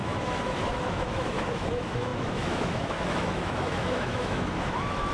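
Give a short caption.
Boat engines running amid rushing water, with wind buffeting the microphone in a loud, steady rumble.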